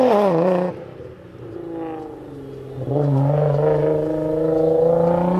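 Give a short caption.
Tuned Nissan R35 GT-R's twin-turbo 3.8-litre V6 accelerating hard.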